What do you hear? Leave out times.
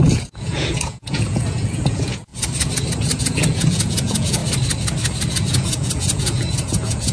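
Fish and plate being handled on a table.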